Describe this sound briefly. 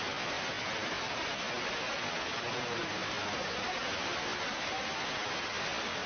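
Seven-story indoor waterfall: a steady rush of falling and splashing water.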